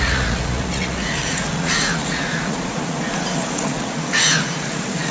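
A bird calling several times in short calls, over a low background hiss.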